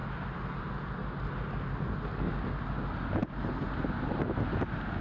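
Steady rush of road traffic passing on a bridge deck, with wind buffeting the microphone.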